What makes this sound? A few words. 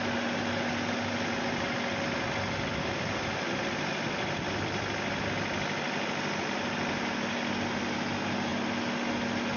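combine harvester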